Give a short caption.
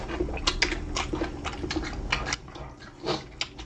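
Mouth noises of eating crispy honey-glazed fried chicken.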